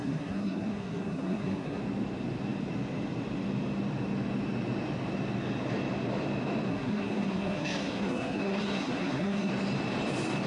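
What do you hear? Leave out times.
An R142 subway train pulling into the station with a steady low rumble.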